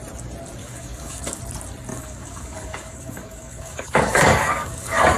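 Glass baking dish set down on a gas cooktop's metal grates, a few loud clunks and clatters starting about three and a half seconds in, over a faint steady hum.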